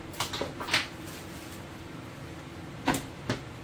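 Packaging being handled: a quick run of rustles and light knocks about half a second to a second in, then two dull knocks about three seconds in as the lid of a rigid cardboard gift box is set down. A steady low hum runs underneath.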